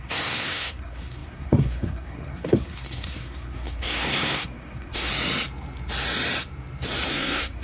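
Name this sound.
airbrush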